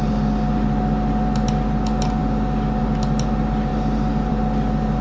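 Three quick pairs of clicks, each a short double tick like a mouse button pressed and released, over a steady electrical hum.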